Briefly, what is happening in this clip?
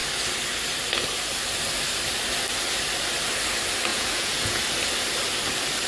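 Sesame dough fritters deep-frying in a pan of hot oil: a steady sizzle and hiss, with a few sharp pops and crackles.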